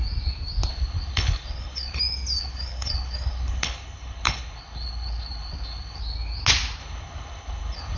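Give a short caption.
Split kindling burning in two small steel and titanium twig stoves: scattered sharp pops and crackles, with a bird singing in high repeated warbles.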